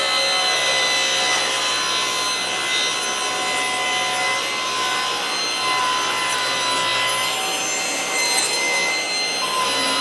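Table saw with a glue-line rip blade running steadily, heard faintly, as a clamped board on a sled is fed through the blade to trim a straight, jointed edge.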